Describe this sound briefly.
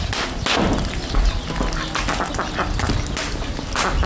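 Domestic ducks quacking as they dabble in a muddy puddle, with many quick clicks from their bills working the water and mud.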